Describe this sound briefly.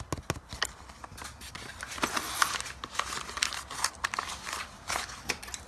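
A paper blind bag crinkling and rustling in the hands, with scissors snipping through the paper and the paper tearing as it is opened, in many small irregular crackles.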